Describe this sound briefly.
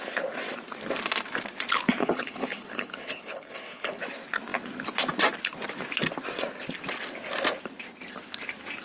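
Close-up eating by hand: wet chewing and mouth smacks, with fingers scooping rice on a steel plate, making many irregular short clicks.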